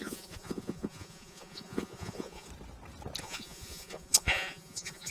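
Close-up mouth sounds of eating leafy salad: soft biting and chewing with small wet clicks. There is one sharp click about four seconds in and a short louder noisy mouth sound near the end.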